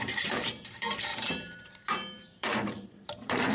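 Melted plastic floppy disks and the microwave's glass turntable plate knocking and clinking together as they are handled and taken out: about six sharp knocks with a brief ring, then a continuous scraping rattle near the end. The disks are fused to the plate.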